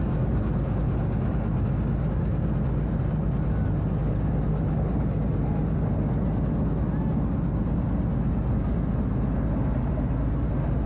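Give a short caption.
Claas Dominator combine harvester working while harvesting winter barley: a loud, steady machine drone from the engine and threshing gear together with the header's cutter bar and reel, heard close up at the header.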